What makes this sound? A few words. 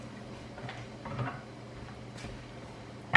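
water pouring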